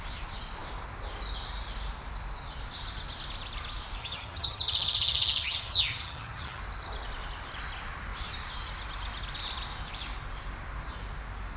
A39 highway, Aire du Jura under the trees.
France